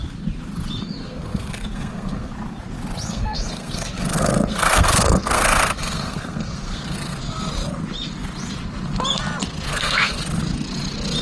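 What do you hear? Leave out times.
Stray tabby cats purring close to the camera as they are petted.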